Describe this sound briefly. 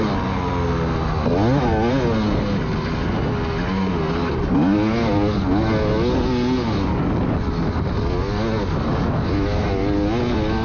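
Dirt bike engine revving up and down over and over.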